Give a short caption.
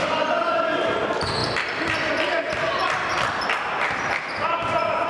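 Basketball game play: a ball being dribbled and bounced on the court floor, with indistinct voices of players and spectators calling out over it.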